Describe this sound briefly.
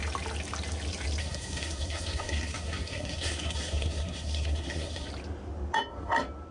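Pork cutlets deep-frying in hot oil in a cast-iron pan: a steady sizzle with small crackles and pops.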